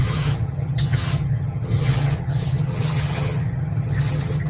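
Small brush sweeping loose rhinestones back and forth across a rhinestone template, brushing them into the template's holes: a scratchy rustle of bristles and small stones, about two strokes a second. A low steady hum runs underneath.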